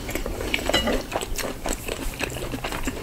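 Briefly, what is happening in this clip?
Close-miked mouth sounds of two people eating rassolnik, a Russian pickle soup, from wooden spoons.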